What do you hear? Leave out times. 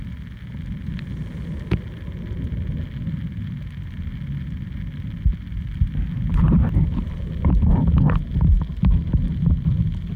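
Muffled underwater audio from a camera held below the surface while snorkeling: a low steady rumble of water moving against the camera, with irregular clicks and thumps.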